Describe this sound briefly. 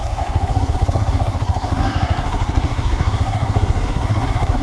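Royal Enfield Himalayan's 411 cc single-cylinder engine running steadily under way, its firing pulses even.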